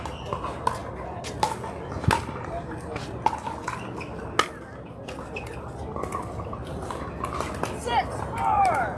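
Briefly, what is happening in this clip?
Sharp pops of pickleball paddles striking the hard plastic ball, coming irregularly through a rally, over a background of distant voices.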